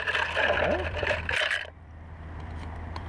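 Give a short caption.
Tree branches and twigs rustling and snapping as a climber pushes through a tree's branches, in two busy spells of crackling.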